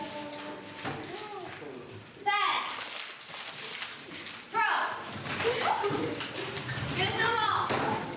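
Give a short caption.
A classroom of middle-school students talking over one another.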